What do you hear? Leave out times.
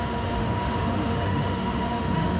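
Steady machine hum with a constant whining tone held throughout.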